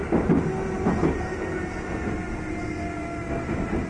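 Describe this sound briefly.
Kintetsu 2800 series electric train (motor car Mo 2813) running on the rails.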